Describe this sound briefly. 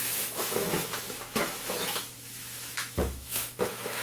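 Plastic bag and bubble wrap rustling and crinkling as a wrapped air compressor is pulled from its cardboard box and handled.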